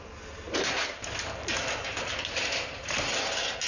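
Scattered knocks and scrapes as a tall stainless-steel patio heater and its wire guard are handled and shifted, over a steady low hum.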